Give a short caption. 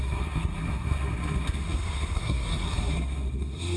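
Nissan GT-R's twin-turbo V6 at race pace, its note climbing and dropping several times through acceleration, shifts and braking, under a constant rush of wind and road noise.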